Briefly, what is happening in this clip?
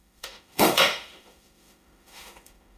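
Handling noises of an electric massage pillow and its power cord: scattered clicks, taps and rubbing of its mesh fabric.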